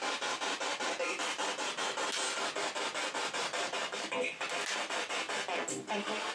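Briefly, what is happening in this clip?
Spirit box sweeping through radio stations.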